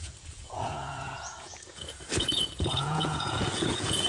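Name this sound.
livestock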